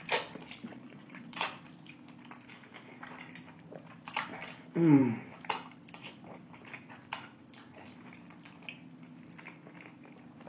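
Close-miked eating of saucy black bean fire noodles: wet chewing with sharp lip smacks and mouth clicks every second or two. Partway through comes a brief falling 'mm' of enjoyment.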